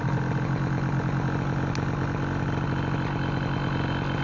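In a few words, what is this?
paramotor engine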